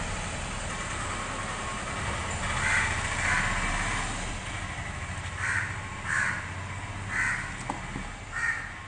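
A bird calling repeatedly: short calls, mostly in pairs, about six in all, over a steady low background rumble.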